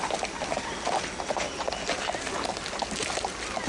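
Horse's hooves clopping on a dirt street in irregular steps, about four knocks a second.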